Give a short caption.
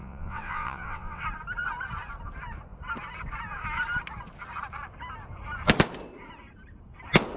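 Geese honking in a dense chorus over wind rumble, broken by three shotgun shots.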